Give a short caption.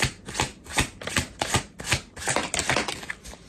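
A deck of tarot cards being shuffled by hand.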